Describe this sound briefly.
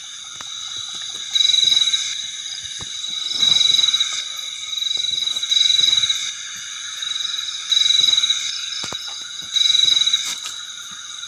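Crickets chirping: a steady high trill.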